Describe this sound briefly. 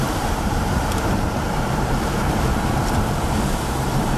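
Wind gusting and rushing over the microphone.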